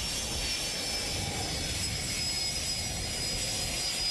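Business jet's engines running at low taxi power: a steady rush with a thin, high, unchanging whine.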